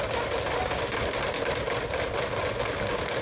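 Crowd applauding, a steady dense patter of many hands clapping.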